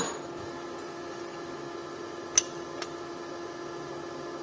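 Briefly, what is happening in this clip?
Power tool run in short loud bursts.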